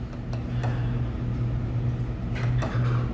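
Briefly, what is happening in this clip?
Metal chopsticks and a spoon clinking and scraping against bowls and plates in scattered light knocks.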